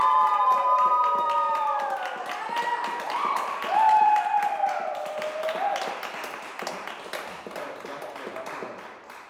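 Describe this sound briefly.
A few voices whooping and cheering over quick clapping.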